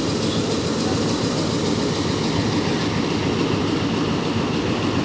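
Bangladesh Railway diesel locomotive and coaches passing close by: a steady, loud diesel engine rumble mixed with wheel-on-rail rolling noise.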